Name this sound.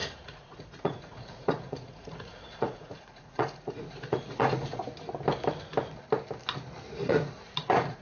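screwdriver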